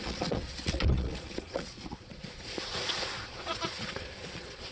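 Goats moving about on straw bedding, with rustling and scattered knocks, one loud thump about a second in, and a short faint goat bleat near the middle.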